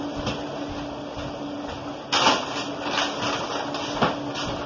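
Kitchen rummaging while fetching chili powder: a few short knocks and rustles, the loudest about two seconds in and another near four seconds, over a faint steady hum.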